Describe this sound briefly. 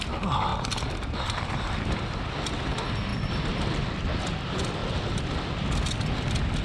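Enduro motorcycle ridden over rough ground, recorded on board: engine noise mixed with heavy wind noise on the microphone, broken by frequent knocks and clatter from the bike.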